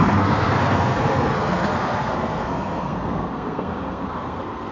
Sound effects > Vehicles
car passing near
Car traveling at approx. 60+ km/h passing by on a wet paved highway at approx. 10 meters away. Recorded in an urban setting in a near-zero temperature, using the default device microphone of a Samsung Galaxy S20+.
car, highway